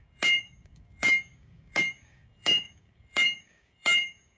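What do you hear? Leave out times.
Hand hammer striking the red-hot end of a round bar on an anvil.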